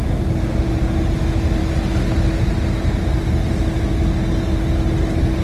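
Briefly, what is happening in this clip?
Hayabusa-class missile boat running at speed, heard across the water: its gas-turbine propulsion makes a steady low rumble with a constant hum that does not change.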